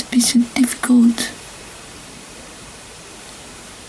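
A woman's voice: a few short muttered words and an "oh" in the first second and a half, then only a faint steady room hiss.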